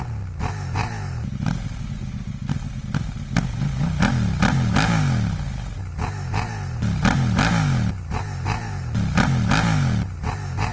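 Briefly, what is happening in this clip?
KTM 890 Duke R's parallel-twin engine revved repeatedly at standstill in short throttle blips, each rising and falling back to idle, first through the stock exhaust.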